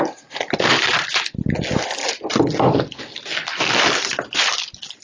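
A product box being opened by hand, its packaging rustling and crinkling in several bursts over about five seconds.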